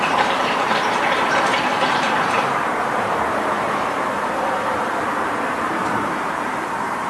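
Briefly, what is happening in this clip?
Hookah water base bubbling as smoke is drawn through the hose.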